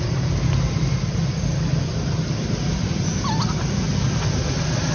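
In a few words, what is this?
macaque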